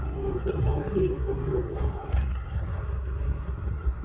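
A man's voice talking faintly at a distance, over a steady low rumble.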